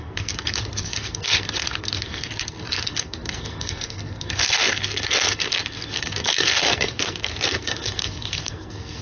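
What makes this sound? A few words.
foil wrapper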